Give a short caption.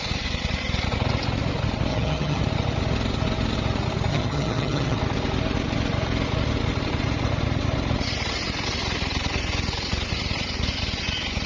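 Homemade circular sawmill ripping a log lengthwise: a steady machine drone.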